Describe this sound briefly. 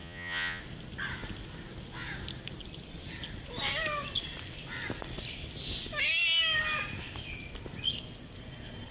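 Domestic street cats meowing.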